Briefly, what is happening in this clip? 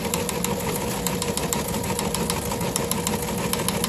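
Model 28 Teletype printer printing received radioteletype traffic.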